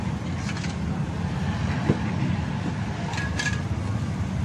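A few sharp metal clicks of tongs and a spatula against a large iron tawa as parathas are handled, over a steady low rumble.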